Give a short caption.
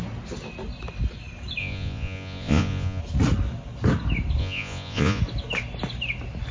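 Small birds chirping, broken by a few sharp thuds.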